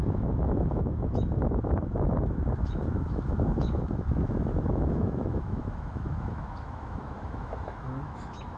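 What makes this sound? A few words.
bird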